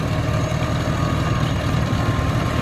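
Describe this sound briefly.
Engine of a small tracked crawler carrier loaded with sacks of rice, running steadily as it drives through mud, growing louder as it comes closer.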